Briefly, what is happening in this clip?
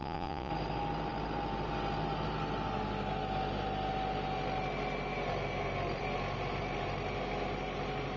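Tractor engine running steadily while the tractor drives along, heard up close from on board.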